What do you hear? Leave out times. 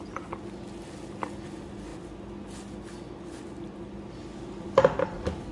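Light knocks and clunks of a plastic food processor bowl being handled while it is filled.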